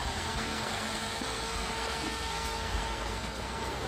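Engine of an older Toyota Land Cruiser running steadily under load as it drives forward through deep snow over snow traction tracks, with a steady noise of engine and tyres in snow.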